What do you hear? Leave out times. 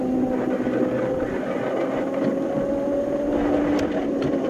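Battery-electric miniature locomotive on 7½-inch gauge track running steadily.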